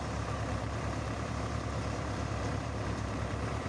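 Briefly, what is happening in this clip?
Tractor engine running steadily, powering a paddy threshing machine, with an even low beat from the engine under a steady mechanical din of the thresher.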